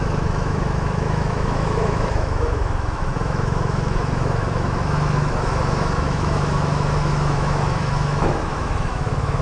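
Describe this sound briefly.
Vespa scooter engine running as the scooter rides slowly.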